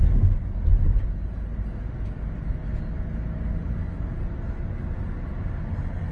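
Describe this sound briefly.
A car driving in city traffic: a steady low engine and road rumble.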